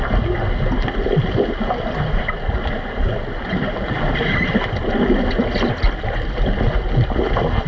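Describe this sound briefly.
Water heard through an underwater camera: a constant muffled churning and gurgling of bubbles and water stirred by swimmers kicking with fins, with scattered dull knocks.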